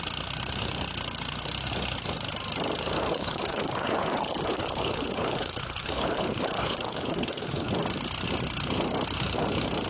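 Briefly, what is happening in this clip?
New Holland 3630 tractor's three-cylinder diesel engine running under load as the tractor climbs a steep earth mound with its front wheels reared off the ground, the engine note swelling and easing in surges.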